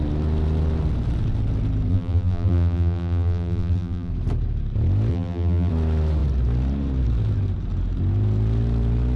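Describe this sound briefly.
ATV engine heard from on board the moving quad, revving up and down with the throttle as it is ridden through mud.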